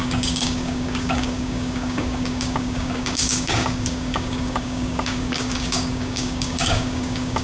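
Peregrine falcon feeding on a quail carcass: scattered small clicks and snaps of beak tearing at meat and bone, with a louder crackle about three seconds in as it bends to the food and another about six seconds in. A steady low hum runs underneath.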